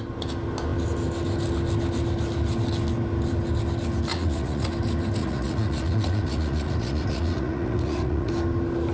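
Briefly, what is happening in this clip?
Aluminium stick electrode scratched and tapped against a thin aluminium plate to strike an arc, with irregular short crackles as the arc catches and dies, over a steady hum. The arc is hard to strike with this electrode.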